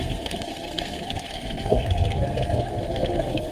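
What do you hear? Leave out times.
Muffled underwater noise picked up through a dive camera's waterproof housing: a constant rush of water.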